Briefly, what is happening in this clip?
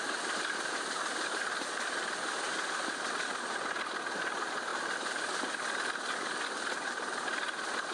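Sulzer 6LDA28 six-cylinder diesel engine of a BR Class 25 locomotive working flat out at full power, a loud steady engine noise that holds without easing.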